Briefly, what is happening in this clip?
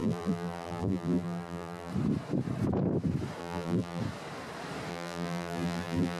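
Wind buffeting the microphone in irregular gusts, heard as uneven low rumbles over a steady rush of wind.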